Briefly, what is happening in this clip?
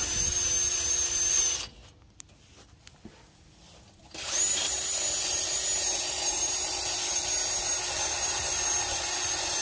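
Cordless drill with a wire-wheel brush running against rusty underbody steel, a steady high whine.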